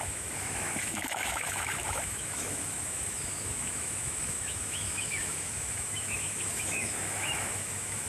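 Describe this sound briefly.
Water buffalo wallowing in a muddy pond: soft water sloshing and lapping as they shift.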